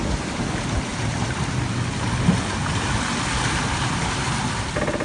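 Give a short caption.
Steady rush of water and wind around a sailboat under way at sea.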